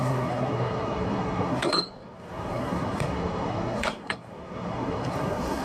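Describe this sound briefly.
A glass beer bottle on concrete struck with a wooden stick.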